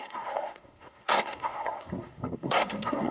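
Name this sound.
gunshot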